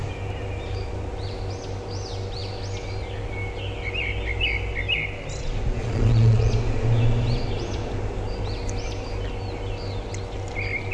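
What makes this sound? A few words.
bird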